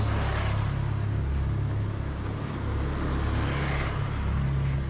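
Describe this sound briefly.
Street traffic.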